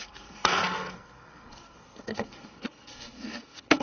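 An empty antique wooden wall clock case being handled and shifted about, wood knocking and rubbing. There is a sharp knock at the start, a scraping rub about half a second in, a few softer knocks, and another sharp knock near the end.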